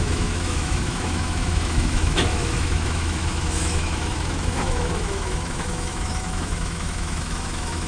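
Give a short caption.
Caterpillar hydraulic excavator working: its diesel engine runs steadily under a low hum while it digs.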